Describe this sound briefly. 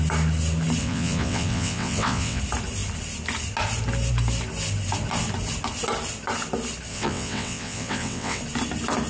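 Steel spoon stirring and scraping against a stainless steel bowl, turning chicken gizzards in a thick wet masala paste, with irregular clinks as the spoon knocks the bowl's sides.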